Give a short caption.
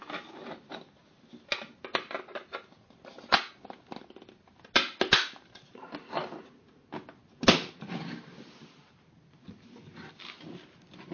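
Hard plastic Playmobil building parts being handled and fitted together: a series of sharp clicks and knocks with scraping and rustling in between.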